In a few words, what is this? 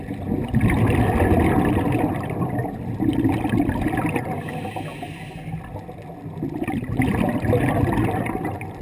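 water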